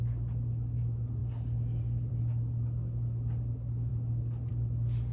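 A nail file scratching on fingernails in faint short strokes, some in quick pairs, over a steady low hum.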